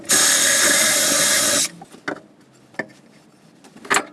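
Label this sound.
power tool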